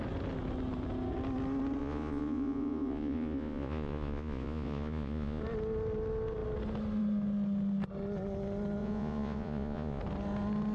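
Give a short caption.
Sport motorcycle engine under way on a track lap, its pitch rising and falling with road speed as it accelerates and slows.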